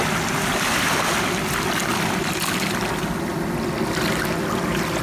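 Gentle waves lapping at a sandy shoreline: a steady wash of shallow water over a low rumble, swelling softly now and then.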